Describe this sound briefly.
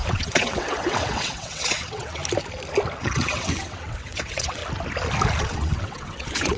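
Inflatable dinghy being rowed across calm water: oars dipping and pulling with repeated small splashes, and water gurgling along the hull.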